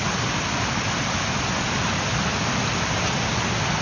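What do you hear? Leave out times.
Waterfall and fast-moving creek water making a steady, even rush, with a few brief knocks scattered through it.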